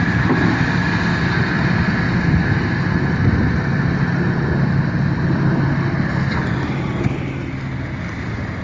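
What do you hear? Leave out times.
2004 Chevrolet Silverado 1500 pickup engine idling steadily under an open hood, with a steady high whir over the low engine note.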